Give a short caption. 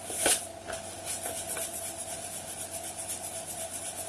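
Hands rubbing bare ankles softly.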